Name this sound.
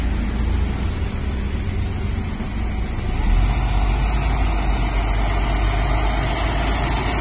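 bus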